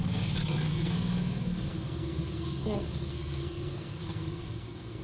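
A low, steady engine-like rumble with a rapid even pulse, fading gradually, with a single word spoken about three seconds in.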